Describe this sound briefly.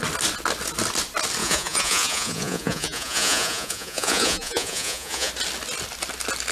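Plastic shrink wrap being torn off a cardboard box and crumpled: an irregular run of crinkles, rips and sharp crackles.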